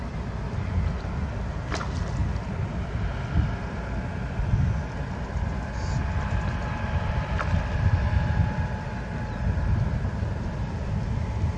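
Wind buffeting the microphone as a steady, uneven rumble, with a faint click about two seconds in and another near eight seconds.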